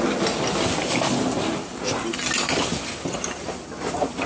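Scattered clinks and knocks of broken masonry and debris shifting underfoot on earthquake rubble, with faint voices in the background.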